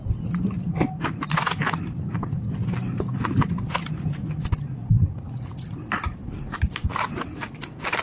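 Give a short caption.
Silicone spatula pressing and scraping thick blended black grape pulp through a stainless steel mesh strainer.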